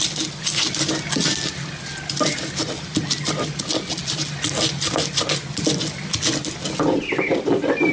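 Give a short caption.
Toasted dried guajillo chiles crackling and crunching as they are torn by hand and pressed with the stone pestle in a volcanic-stone molcajete: a quick, uneven run of dry crackles and clicks.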